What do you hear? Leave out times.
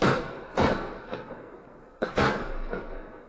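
Pyrotrade Psycho 2 consumer firework battery firing shot after shot.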